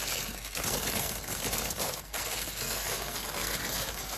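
Paper wrapping crinkling and rustling as hands unwrap an item, with irregular sharp crackles.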